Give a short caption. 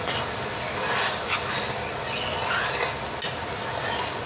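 Sugar syrup for gulab jamun boiling hard in a kadai, a steady bubbling hiss.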